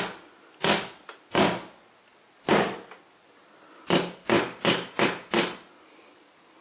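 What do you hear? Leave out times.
Claw hammer knocking a heavy-duty metal wall anchor into a drilled hole in the wall: a fast run of sharp strikes.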